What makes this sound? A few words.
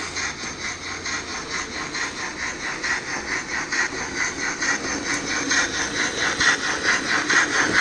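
model train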